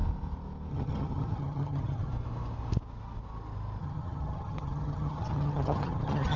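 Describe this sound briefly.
Engine of a small vehicle running as it drives along, a steady low drone whose pitch steps up and down a few times with changes in speed.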